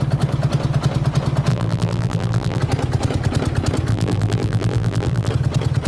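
Detroit Diesel DD15 inline-six diesel running with a loud, rapid, even knocking. The sign of something broken in the top of the engine, later traced to loose rocker arm bolts that keep the valves from opening properly.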